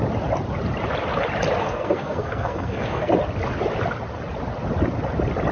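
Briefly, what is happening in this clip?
Wind buffeting the microphone over the lapping of small waves, an uneven, gusty rushing with no steady engine tone.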